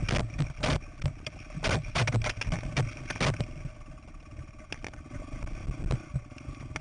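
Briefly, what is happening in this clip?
Dirt bike engine running at low to moderate revs with the throttle rising and falling, under frequent sharp clattering knocks from the bike jolting over rough trail.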